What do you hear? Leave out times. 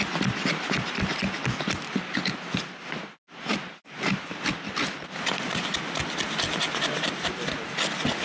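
Fixed-blade knife shaving a split stick, quick repeated scraping strokes of steel on wood that peel off feather-stick curls and kindling for a fire.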